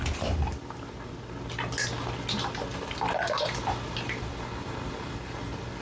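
Liquid sloshing and splashing as a passata bottle is rinsed out with water, with a couple of sharp knocks of the bottle near the start.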